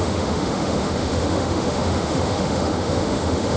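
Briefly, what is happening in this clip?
Heavy rain hitting a moving car's roof and windshield, heard from inside the cabin, mixed with tyre noise from the wet road: a steady, unbroken noise.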